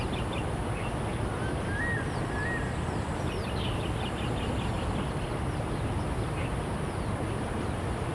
南坑一號橋, 埔里鎮成功里 - Bird sounds
Bridge, Bird sounds
Zoom H2n MS+XY